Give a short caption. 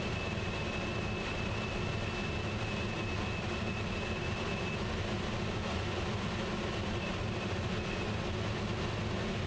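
Airflow rushing over the canopy of a Swift aerobatic glider low on approach.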